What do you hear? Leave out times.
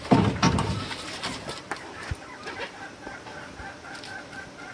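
Chickens clucking.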